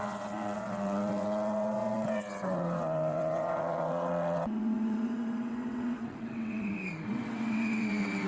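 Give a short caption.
Small hatchback rally cars' engines revving hard, the pitch climbing and dropping again and again through gear changes as each car approaches and passes. Several cars are heard one after another.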